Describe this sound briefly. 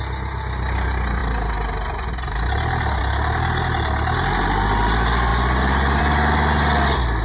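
Ford farm tractor's diesel engine working under load as its front dozer blade pushes soil.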